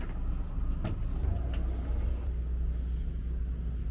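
Steady low rumble of a large yacht's inboard engines idling at the dock, with a couple of light clicks.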